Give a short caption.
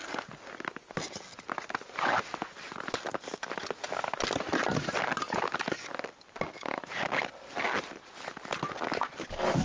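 Axe splitting firewood.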